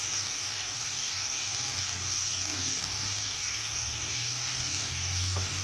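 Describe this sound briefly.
Chicken and raw plantain pieces cooking in a pan, a steady soft sizzle of the meat frying in its own released juices, with a low hum beneath it.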